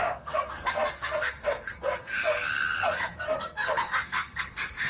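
Dogs yapping rapidly, about three or four short high barks a second, with one drawn-out squeal about two and a half seconds in.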